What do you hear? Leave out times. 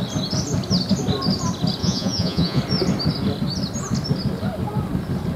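ČSD class 555.0 (ex-German class 52) steam locomotive 555.0153 working.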